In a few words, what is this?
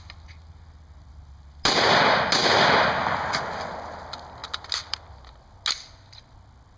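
pistol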